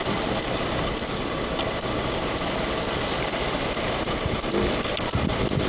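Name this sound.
ticks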